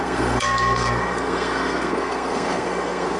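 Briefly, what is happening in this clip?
A metal spoon against an enamelled cast-iron pot: a few soft clicks.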